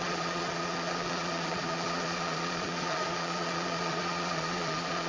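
Bridgeport vertical milling machine's 1 hp three-phase motor running, a steady hum with a whine held on one pitch.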